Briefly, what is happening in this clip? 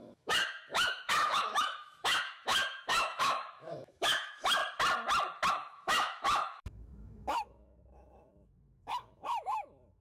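Shih tzu barking in a rapid string of sharp barks.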